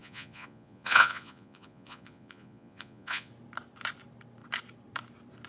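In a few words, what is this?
cutting board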